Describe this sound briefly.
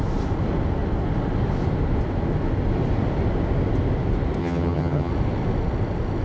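Steady road and engine noise heard inside a car cabin while driving on an open highway.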